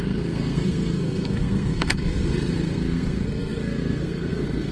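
Lawn mower's small petrol engine running steadily in the distance. A single sharp click sounds about two seconds in.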